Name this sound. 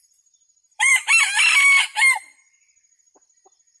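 rooster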